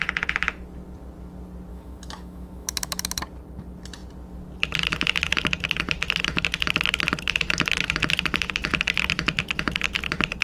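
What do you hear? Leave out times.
Typing on a TKD Cycle 8 tenkeyless mechanical keyboard fitted with Epomaker Jade Blossom switches and PBTFans Ronin keycaps: rapid, continuous keystrokes.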